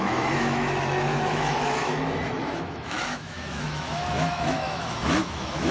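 Monster truck's supercharged V8 engine running hard at high revs. After a cut about two and a half seconds in, another monster truck's engine revs up and down several times as it wheelies and spins on the dirt.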